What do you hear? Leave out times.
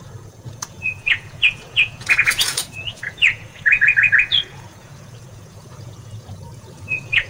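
Bird chirping.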